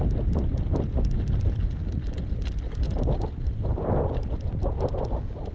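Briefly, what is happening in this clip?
Wind buffeting the microphone of a camera riding on an e-bike over a dirt trail: a loud, steady low rumble with many small scattered clicks and rattles throughout.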